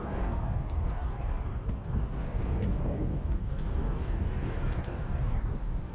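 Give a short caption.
Steady low rumble of wind and passing road traffic, with a few faint clicks and taps.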